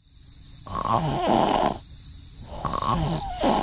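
Snoring: two long snores, each lasting about a second and a half.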